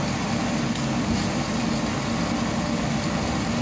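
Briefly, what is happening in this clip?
Sonofresco fluid-bed coffee roaster running steadily, its hot-air stream churning raw green coffee beans early in the roast.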